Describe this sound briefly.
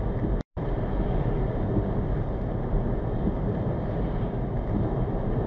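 In-cabin road noise of a 2020 Toyota Corolla driving on a wet road.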